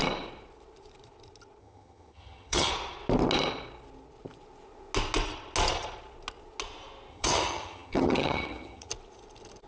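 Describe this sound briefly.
Metal clinks, knocks and scrapes of hand tools and parts being worked on a car alternator in a bench vice.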